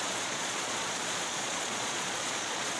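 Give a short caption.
Heavy rain falling steadily, with water pouring off the roof edge.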